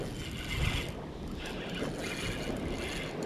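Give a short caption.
Spinning reel being cranked in spurts, its gears whirring, as a hooked fish is reeled in against its pull.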